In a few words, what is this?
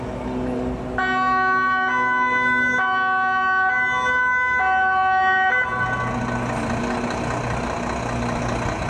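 fire truck siren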